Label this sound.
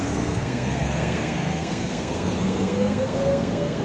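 traffic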